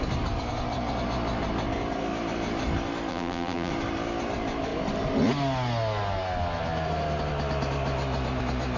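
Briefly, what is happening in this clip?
2019 Yamaha YZ125 two-stroke dirt bike engine under way, its pitch rising and falling as it revs through the gears.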